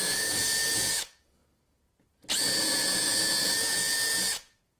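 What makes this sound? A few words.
cordless drill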